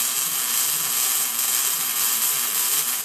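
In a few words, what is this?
welder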